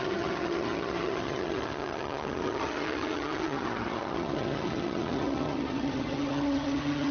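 Radio-controlled model plane's motor and propeller running at a steady high pitch, heard from the onboard camera with rushing air noise; about halfway through the pitch drops and keeps sliding slowly lower.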